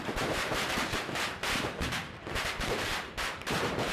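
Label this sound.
firecracker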